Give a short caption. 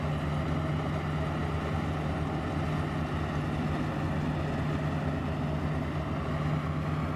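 Maxxi Bimo 110 Plus rice combine harvester running steadily while it cuts and threshes standing rice: a constant, even engine drone with a strong low hum.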